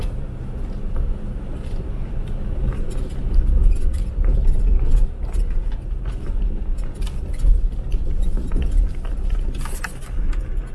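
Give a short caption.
Jeep Wrangler driving on a rough snowy track: a steady low rumble of engine and tyres with many scattered clicks and rattles.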